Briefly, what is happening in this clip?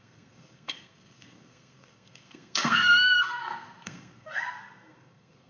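Kendo strike.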